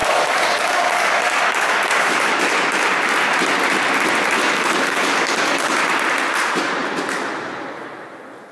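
Spectators applauding a finished table tennis rally; the clapping is steady at first and dies away over the last two seconds.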